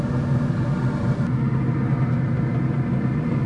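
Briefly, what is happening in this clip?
A steady, low mechanical hum with a clear pitch.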